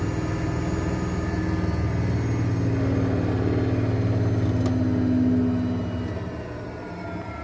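Washing machine in its spin cycle, the drum motor running with a steady hum that eases off about five and a half seconds in, its whine falling in pitch as it slows.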